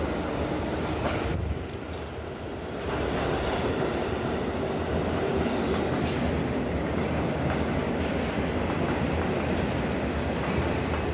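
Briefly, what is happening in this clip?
R42 subway cars running as a garbage (refuse) train through an underground station without stopping, with a steady rumble and clatter of wheels on rails.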